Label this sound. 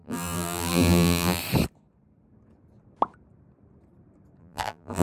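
drill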